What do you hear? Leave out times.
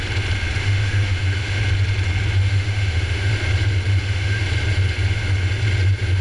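Helicopter running at flight power as it lifts off and climbs away, heard from a camera fixed to its fuselage: a steady low drone with a constant high whine on top.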